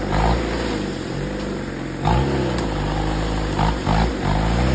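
Off-road 4x4's engine revving in repeated surges, its pitch climbing and falling several times while the vehicle works its way through a gully.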